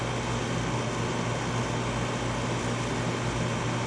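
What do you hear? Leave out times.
Air-conditioning unit running: a steady low hum with an even hiss, over an uneven low rumble.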